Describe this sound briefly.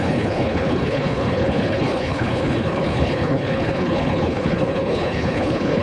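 A long freight train of tank cars, covered hoppers and boxcars rolling past at a steady speed: continuous wheel-on-rail noise with a steady tone running through it.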